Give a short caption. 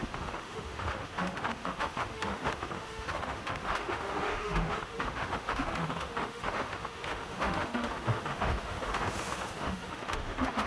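Wind rushing through an open window and tyre noise from inside a moving vehicle on a concrete road, with a constant patter of small rattles.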